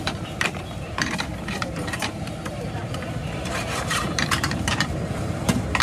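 A metal spatula scraping and clinking against a steel omelette pan in quick irregular strokes, over the steady rush of a gas burner's open flame.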